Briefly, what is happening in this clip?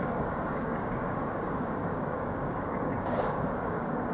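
Loading noise from home delivery vans in a supermarket goods yard: scattered knocks and bangs over a steady background hum.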